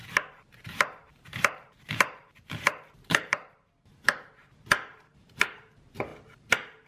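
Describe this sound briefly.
Kitchen knife chopping on a wooden cutting board.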